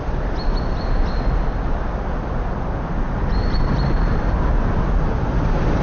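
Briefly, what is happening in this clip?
Forest ambience.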